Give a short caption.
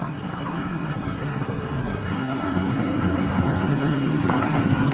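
Bangladesh Railway's Sirajganj Express passenger train passing close by, its coaches' wheels running over the rails.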